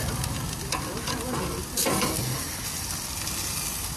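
Tomahawk steak sizzling as it cooks, with a few light clicks and a sharper knock about two seconds in.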